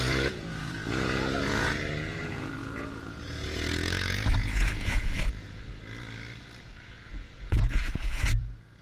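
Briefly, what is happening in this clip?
Honda CRF230 trail bike's single-cylinder four-stroke engine revving up and down under throttle, with rattling and scraping from the bike over rough ground.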